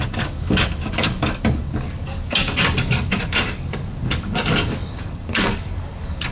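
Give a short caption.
Small metal clicks and taps of a bolt, washer and nut being fitted by hand through the holes of powder-coated steel MOLLE panels.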